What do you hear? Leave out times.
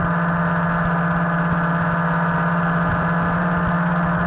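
RC submarine's electric drive motor whining steadily, heard underwater through the camera housing.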